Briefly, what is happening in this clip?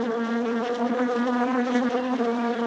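Honeybees buzzing in a steady, loud hum with a wavering pitch.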